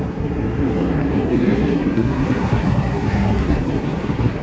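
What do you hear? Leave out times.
Passing semi-trucks on a highway: diesel engine drone and tyre roar from a long-hood tractor-trailer.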